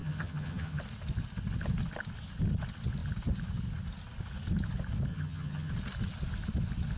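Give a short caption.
Wind buffeting and rolling rumble on an action camera riding a Canyon Strive mountain bike down a dirt singletrack, with frequent rattles and knocks from the bike over the rough ground.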